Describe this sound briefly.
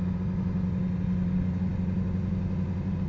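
BMW S1000XR's inline-four engine running at steady, even revs as the motorcycle rides slowly along a street.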